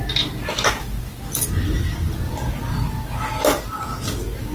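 A few faint clicks and taps of small rings being handled and put away on a desk, the loudest about three and a half seconds in.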